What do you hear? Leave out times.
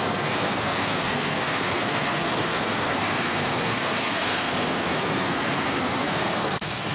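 Steady rushing of white water tumbling over rocks in a small stream cascade, an even, unbroken roar of water.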